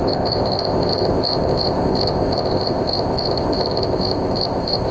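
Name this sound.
insect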